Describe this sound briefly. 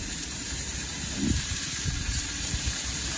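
Bacon sizzling on a Blackstone flat-top griddle heated to about 400 degrees.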